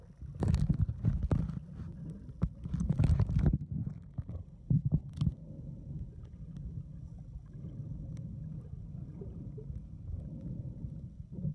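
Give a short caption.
Sound heard from a camera underwater.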